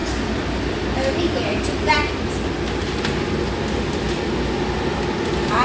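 Steady machine hum made of several low tones, with faint handling clicks of plastic vacuum bags and a brief pitched sound about two seconds in.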